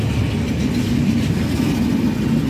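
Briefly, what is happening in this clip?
Freight train of empty stake flat wagons rolling past close by: a steady, loud low rumble of steel wheels on the rails.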